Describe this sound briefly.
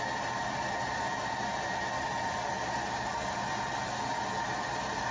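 Conair handheld blow dryer running steadily on its low setting, blowing into a soft bonnet hood dryer.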